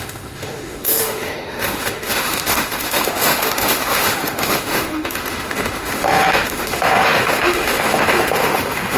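Plastic bag of frozen French fries crinkling as it is opened and tipped, with a sharp crackle about a second in. Two louder bursts of rustling come about six and a half seconds in as the frozen fries tumble into a plastic storage box.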